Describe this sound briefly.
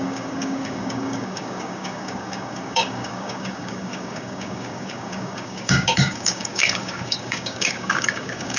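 Kitchen prep handling sounds around a glass measuring cup.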